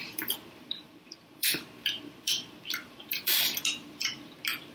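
Close-miked wet chewing and lip-smacking while eating sauce-coated boiled mussels: irregular sharp smacks, the loudest about three and a half seconds in.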